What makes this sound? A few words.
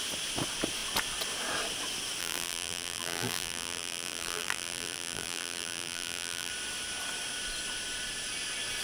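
insects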